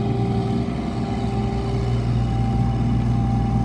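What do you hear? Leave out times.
Bobcat 325D mini excavator's diesel engine running steadily while the machine slews and works its arm, with a thin steady whine over the engine note.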